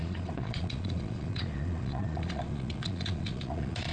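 Light, irregular clicks and taps of fingers and fingernails working at the plastic chassis of a small Choro-Q pullback toy car, trying to flex a retaining tab that will not release.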